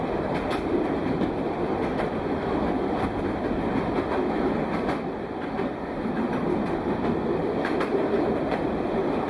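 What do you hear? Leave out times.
Narrow-gauge train, hauled by a diesel locomotive, running steadily through a tunnel: a loud, even rumble of wheels on rail and engine.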